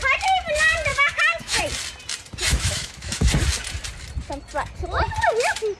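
Trampoline mat taking two heavy thumps about halfway through, the second the loudest, as someone bounces and lands on it. Young voices talking before and after.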